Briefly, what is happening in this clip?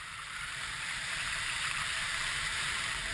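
Rushing wind noise on the camera of a ski jumper speeding down the in-run and through the air over the landing hill.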